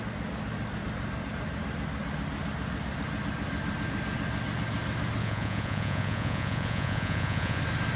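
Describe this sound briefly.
Norfolk Southern freight train led by a GE Dash 9-40CW diesel-electric locomotive approaching under power: a deep diesel drone that grows steadily louder as it nears.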